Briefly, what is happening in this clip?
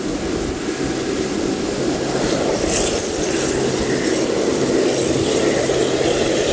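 Boeing 747-8F freighter's GEnx-2B turbofan engines running at low taxi power as the jet rolls past: a steady jet rumble with a faint whine.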